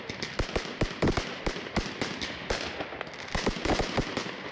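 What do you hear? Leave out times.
Aerial fireworks going off in quick succession.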